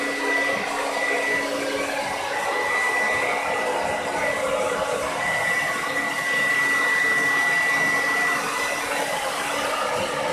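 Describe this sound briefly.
Handheld hair dryer blowing steadily: a rush of air with a constant high whine and a lower hum from its motor.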